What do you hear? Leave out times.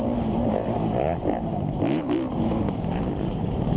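Motocross bike engine, heard from on the bike, revving hard and dropping back again and again, its pitch rising and falling through corners and over jumps.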